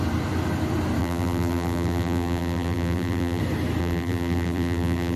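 Heavy diesel truck engine running steadily: a loud, even low drone.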